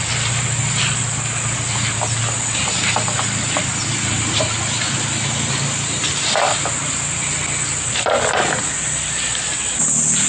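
Steady high-pitched drone of insects, with a few sharp wooden knocks from a long bamboo harvesting pole; the loudest are a pair close together about eight seconds in, as the pole comes down. The insect drone gets suddenly louder near the end.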